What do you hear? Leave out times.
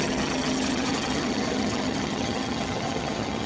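Isuzu Giga heavy truck's diesel engine idling steadily, with an even hum.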